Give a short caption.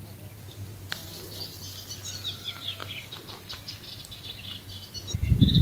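Small birds chirping and twittering throughout.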